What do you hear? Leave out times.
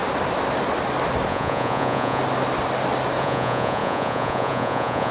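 Small punch-bowl waterfall pouring steadily off a rock ledge straight into a pool, splashing.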